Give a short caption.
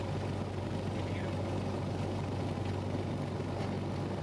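Cessna 172's piston engine and propeller running at low power while taxiing, a steady drone heard from inside the cabin.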